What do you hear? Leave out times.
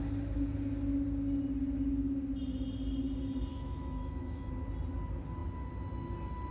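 A steady low rumble.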